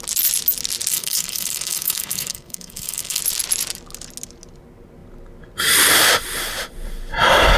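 Two bursts of bright, jingling metallic rattle, each about two seconds long, followed near the end by two breathy rushes of sound, the second louder and deeper.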